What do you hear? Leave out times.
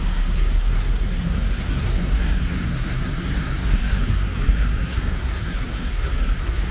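Steady city street noise of traffic, with a heavy low rumble throughout.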